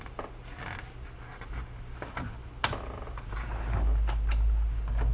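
Pages of a hardcover picture book being turned by hand: paper rustling and crinkling with small irregular clicks, with a low rumble building up in the last couple of seconds.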